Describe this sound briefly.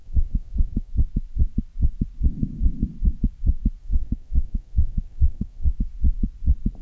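A person's heart beating fast and regularly, a steady train of low thumps made as the heart valves open and close. A few soft low swells rise under the beats now and then.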